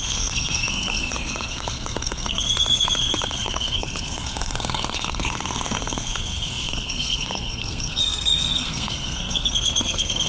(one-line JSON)
{"title": "United States Minor Outlying Islands - Laysan albatross and Bonin petrel soundscape ...", "date": "2012-03-14 03:58:00", "description": "Laysan albatross and Bonin petrel soundscape ... Sand Island ... Midway Atoll ... laysan calls and bill clapperings ... bonin calls and flight calls ... crickets ticking ... open lavalier mics ... warm ... blustery ...", "latitude": "28.22", "longitude": "-177.38", "altitude": "9", "timezone": "Pacific/Midway"}